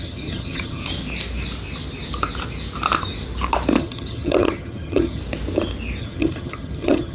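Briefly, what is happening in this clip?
Slate pencil being bitten and chewed.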